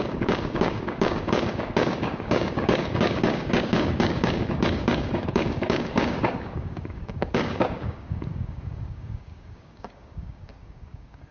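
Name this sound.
fireworks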